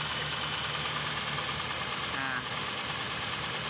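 Honda City i-DSI four-cylinder twin-spark engine idling steadily with the rear ignition coil of cylinder 3 unplugged, so that cylinder is misfiring and the engine runs rough. The misfire points to a dead spark plug on the cylinder's other coil, most likely, in the mechanic's words, the plug rather than the coil.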